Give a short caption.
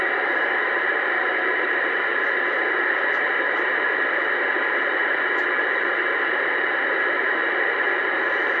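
Uniden Bearcat 980SSB CB radio on AM channel 28 giving a steady, unchanging hiss of static through its speaker.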